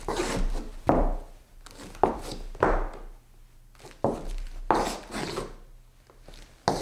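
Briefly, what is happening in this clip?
Foley footsteps scuffing and turning around on a wooden floor.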